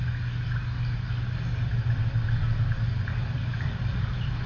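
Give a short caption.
Steady low hum.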